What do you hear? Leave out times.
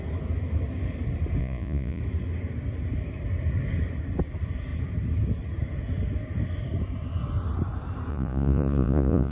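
Jet airliner's engines running as it moves along the runway, over a steady rumble of wind on the microphone.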